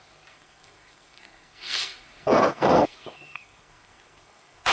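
A breathy hiss, then two short, loud noisy bursts about a third of a second apart. Near the end comes a single sharp shot from a .22 rapid-fire pistol, the first shot of a timed five-shot series.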